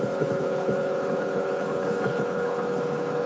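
Steady electrical hum made of several constant tones, over a faint even hiss.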